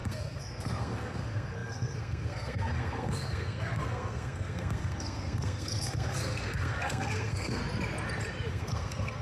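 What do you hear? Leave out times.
Basketball game in a large echoing gym: a ball being dribbled and bouncing on the hardwood court, with indistinct shouts and chatter from players and spectators.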